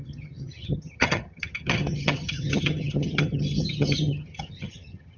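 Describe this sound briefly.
Hens clucking and chirping, with wing flaps and a scatter of sharp taps as they peck rice from a plate.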